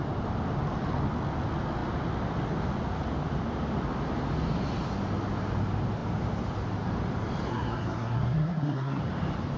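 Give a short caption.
Road traffic: cars and pickups idling and rolling through a gate checkpoint.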